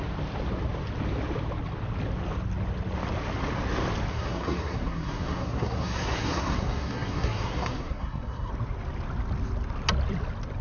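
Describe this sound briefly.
Wind buffeting a camera microphone over the rush and splash of water along a Laser sailing dinghy's hull while under sail.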